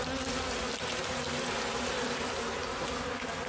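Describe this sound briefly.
A honeybee colony buzzing steadily, a low even hum from the bees on and around comb in an open steel tank, with a few faint clicks.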